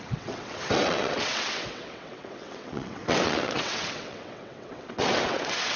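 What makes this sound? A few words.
fireworks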